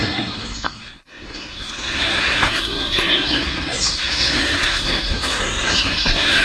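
Woodland birds singing in short high whistles and chirps over a low outdoor rumble, with scattered ticks and crunches of movement close to the microphone. The sound dips out to silence for a moment about a second in, then fades back up.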